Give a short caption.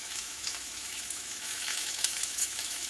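Cornmeal-breaded yellow squash and onion frying in oil in a cast-iron skillet: a steady sizzle with scattered small ticks.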